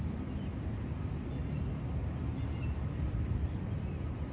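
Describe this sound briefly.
Steady low rumble of wind on the microphone, with a few faint bird chirps now and then.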